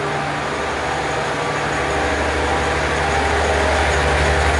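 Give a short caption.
KiHa 40 diesel railcar pulling away from a station, its diesel engine running under load as it accelerates, a low steady drone that grows louder, with the rattle and rumble of the cars rolling past.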